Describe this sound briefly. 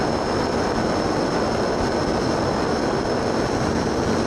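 Onboard sound of a radio-controlled FPV aircraft in flight: a steady drone of motor and propeller mixed with wind rushing over the camera, with a thin high whine held throughout.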